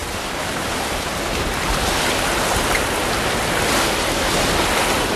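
Water rushing along the hull of a sailing yacht under way, with wind on the microphone: a steady rush that slowly builds in level.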